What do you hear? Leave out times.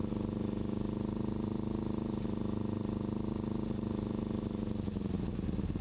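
Honda CBR954RR's inline-four engine running in stopped traffic.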